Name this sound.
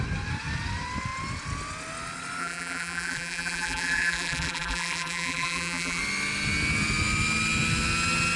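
RC helicopter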